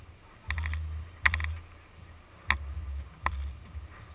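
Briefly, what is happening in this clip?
Wind buffeting a camera mounted on the outside of an SUV driving over sand dunes, with irregular low rumbles and repeated sharp knocks and rattles.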